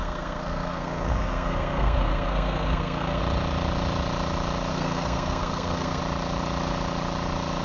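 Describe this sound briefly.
Small gas-powered water pump engine running steadily, with water rushing out of the spray bar into a gold sluice box. In the later part, a shovel scrapes and dumps gravel and rocks into the sluice hopper.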